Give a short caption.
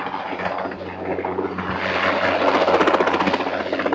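Helicopter hovering overhead.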